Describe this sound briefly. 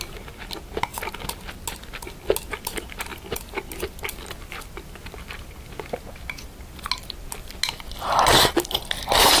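Close-up chewing of sukiyaki and rice, soft wet mouth sounds with many small clicks.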